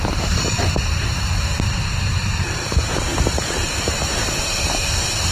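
Steady hiss from a gas pipeline station's valves and piping, which the owner takes for a slow, steady discharge of gas or gas rushing through the pipes. A few light clicks and taps sound over it.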